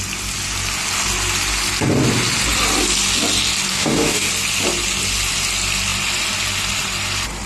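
Water poured into a hot pan of frying fish and vegetables hits with a sudden loud sizzle about two seconds in, then keeps sizzling while it is stirred in, with a sharper knock about two seconds later. The sizzle drops away near the end as the water settles into a gravy.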